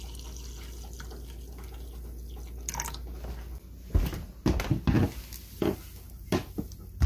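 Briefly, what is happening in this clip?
Coffee poured in a steady stream into a stainless steel tumbler.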